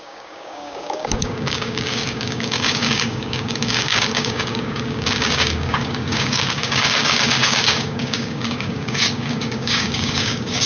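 A small paper sachet of traditional Chinese medicine being torn open and crinkled in the hands, in repeated bursts. Two sharp clicks come about a second in, and a faint steady hum runs underneath.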